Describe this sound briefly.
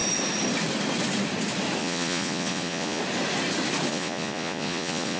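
A long freight train's cars rolling past on steel wheels, a steady rumble and clatter over the rail joints.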